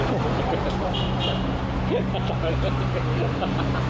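Street ambience: a vehicle engine running with a steady low hum close by, with people talking in the background.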